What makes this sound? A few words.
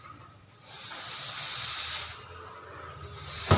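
balloon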